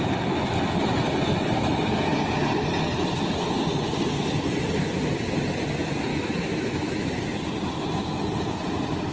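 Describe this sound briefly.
Don-1500B combine harvester working barley at close range: engine and threshing machinery running in a loud, steady mechanical din.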